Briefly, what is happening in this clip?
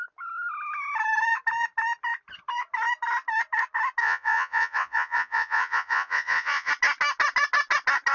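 Female red junglefowl (ayam hutan betina) calling: a couple of drawn-out whining notes.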